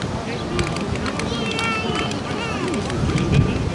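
Indistinct outdoor chatter of children's and adults' voices, with a few high calls about two seconds in and a short knock near the end.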